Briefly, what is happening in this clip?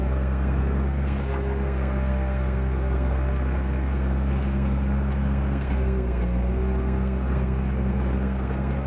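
Mitsubishi 120 excavator's diesel engine running steadily.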